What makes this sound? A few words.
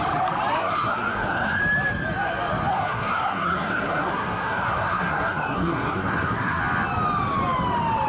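siren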